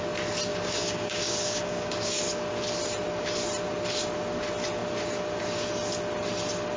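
Palette knife spreading paint across a paper page: repeated soft scraping swishes.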